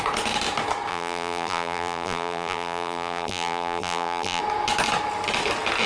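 Optimum 400 slow juicer running with a steady motor hum while its auger crushes pineapple skin, giving irregular cracks and clicks.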